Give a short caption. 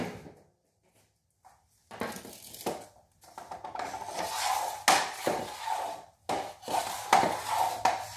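Ice hockey stick and puck on a concrete garage floor and shooting pad: scraping and clacking as the puck is worked with the stick.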